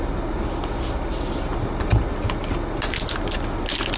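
Trading cards being handled and set down on a tabletop mat: light scattered clicks and taps, a soft thump about two seconds in, and a quick run of sharper clicks near the end.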